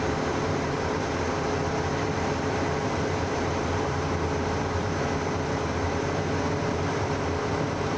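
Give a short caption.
A Humvee's V8 diesel engine and drivetrain running steadily, heard inside the cabin on the move.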